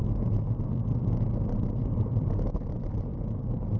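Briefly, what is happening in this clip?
Steady low rumble of a vehicle travelling along a road, its road and wind noise unchanging throughout.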